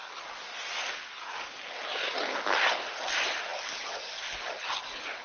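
Ice skate blades scraping and gliding on rink ice in a run of strokes, the loudest about halfway through.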